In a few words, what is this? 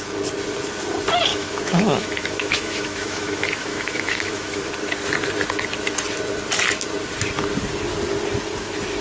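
cat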